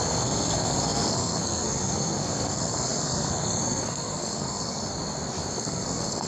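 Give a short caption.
Night insects such as crickets singing.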